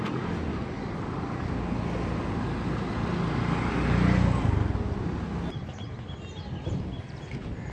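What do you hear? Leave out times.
Street traffic noise with a low motor rumble.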